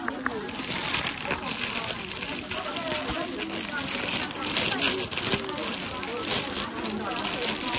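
Voices talking in the background, mixed with rustling and crinkling of clear plastic wrapping on packed embroidered suits.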